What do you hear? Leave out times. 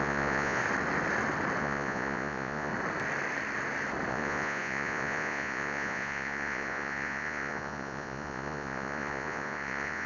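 RC plane's motor and propeller recorded by a camera on board in flight: a steady drone mixed with rushing wind over the microphone, its pitch shifting a little now and then.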